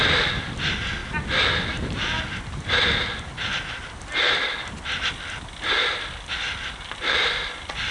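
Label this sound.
breathing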